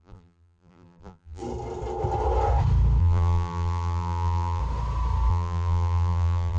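Oreck Orbiter orbital floor machine coming on abruptly about one and a half seconds in, then running steadily with a deep hum and a steady whine as its brush scrubs carpet. A few faint clicks before it starts.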